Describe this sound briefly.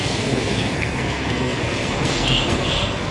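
Dump truck engine running while its raised tipper bed unloads sand, with a couple of sharp knocks.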